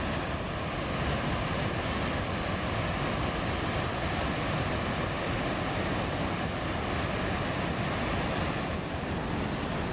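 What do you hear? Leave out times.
Cave Falls on the Fall River pouring over its broad ledge, running high with spring snowmelt: a loud, steady rush of falling and churning water.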